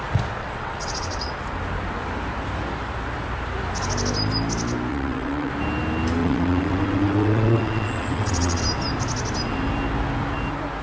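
Meadow insects chirping in short pulsed bursts over a steady outdoor rush. Around the middle, a distant vehicle engine rises in pitch as it speeds up.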